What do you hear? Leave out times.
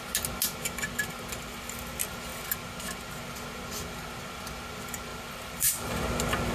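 Small screwdriver prying and scraping at a projector lamp's plastic housing and metal lens ring: scattered sharp clicks and ticks.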